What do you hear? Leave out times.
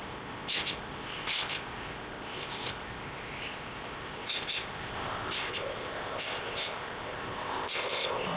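Metal palette knife spreading and dabbing thick acrylic paint on a canvas.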